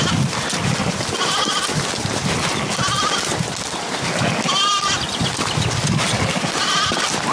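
Lambs bleating, about four short, high, quavering calls, the loudest about five seconds in.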